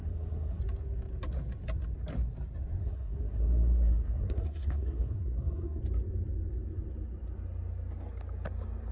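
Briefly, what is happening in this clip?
Toyota Carina being driven, heard from inside the cabin: a deep, steady engine and road drone whose engine pitch drifts up and down, with the ignition keychain jangling.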